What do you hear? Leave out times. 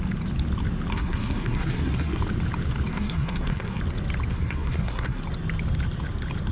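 Dog lapping water from a shallow plastic bowl.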